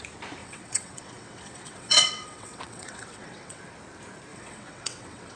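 Close-miked eating and serving sounds: soft chewing and handling of food, with a metal spoon clinking against a plate once, a little over one and a half seconds in, and a sharp click near the end.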